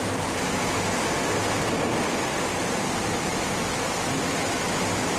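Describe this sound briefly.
Steady loud rushing noise, even from low to high pitch, with no separate knocks, barks or other distinct events.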